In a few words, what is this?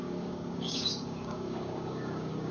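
bird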